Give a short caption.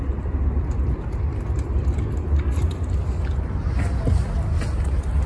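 Low, fluctuating wind rumble on the microphone, with a few faint clicks.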